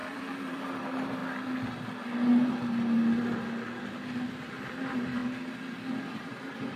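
Hornby Dublo Class 20 model diesel locomotive running on its test track: a steady electric motor hum with wheels on rail, wavering a little and swelling briefly about two and a half seconds in. It is running on new brushes and a re-magnetised motor.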